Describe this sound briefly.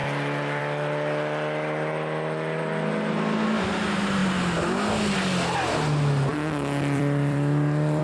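Volvo 122S rally car's four-cylinder engine driven hard, its pitch climbing through the revs and dropping back at each gear change and lift of the throttle, several times over, with road and tyre noise beneath.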